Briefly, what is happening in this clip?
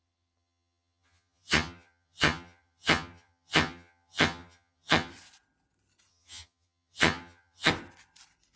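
A run of sharp knocks, each with a brief ringing tone.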